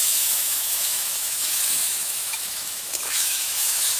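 Chopped onion frying in hot mustard oil in a kadai: a steady sizzle that gets sharply louder just after the start, with a few faint ticks later on.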